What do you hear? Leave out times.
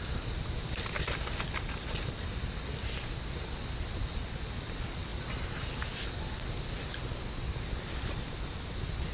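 Steady, high-pitched chirring of night insects, holding one pitch throughout, with scattered sharp crackles and pops from a wood campfire.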